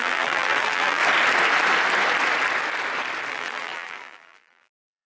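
Audience applauding, fading out toward the end.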